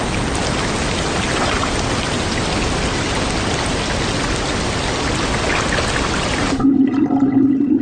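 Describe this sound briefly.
Small waterfall pouring steadily onto a man sitting beneath it and splashing into a shallow pool.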